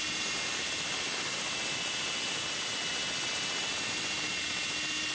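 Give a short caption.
Hydraulic wall saw running its large diamond blade through concrete.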